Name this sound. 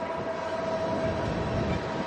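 train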